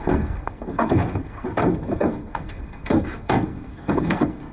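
Irregular knocks and taps, about eight in a few seconds, as a rubber fuel hose is handled and knocked about in a vehicle's engine bay.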